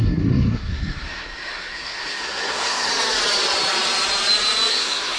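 A 90 mm electric ducted fan on an RC F-18 jet flying past. A loud low rush fills the first second or so, then the fan's whine, with many overtones, bends in pitch and swells towards the middle, topped by a high tone that slowly falls near the end.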